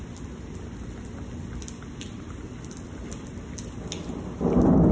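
Steady rain falling, with faint drip ticks. About four and a half seconds in, a sudden loud rumble of thunder breaks in from a positive lightning strike.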